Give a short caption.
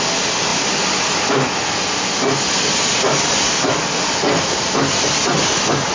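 Two-foot gauge steam locomotive WW&F No. 9 starting a train with its cylinder cocks open: a steady steam hiss.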